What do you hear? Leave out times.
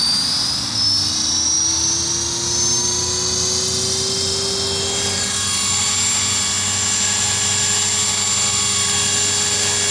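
Align T-REX 450 SE V2 electric RC helicopter spooling up.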